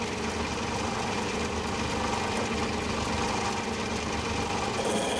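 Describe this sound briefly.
Metal lathe running and turning down an annealed steel cold chisel, the cutting tool going over the chisel's flats in an interrupted cut that makes a little bit of noise.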